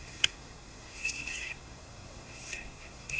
Sound effects > Objects / House appliances
COMRadio-Blue Snowball Microphone Hand Turbine, Antenna, Extend, Retract Nicholas Judy TDC
A hand turbine radio antenna extending and retracting.